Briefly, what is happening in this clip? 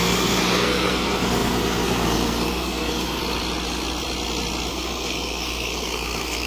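Farm tractor's diesel engine running steadily under load as it pulls a tine cultivator through tilled soil.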